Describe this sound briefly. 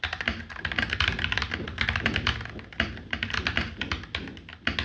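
Fast typing on a custom 68-key mechanical keyboard with KTT Kang White V3 linear switches on a steel plate in a plastic case, capped with thick PBT Cherry-profile keycaps: dense runs of keystroke clacks with short pauses between the bursts.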